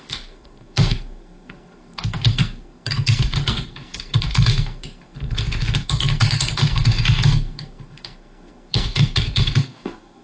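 Typing on a computer keyboard: several runs of rapid keystrokes separated by short pauses.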